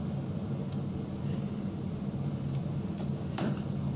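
A few sparse computer clicks from a mouse and keyboard, the clearest about three and a half seconds in, over a steady low hum.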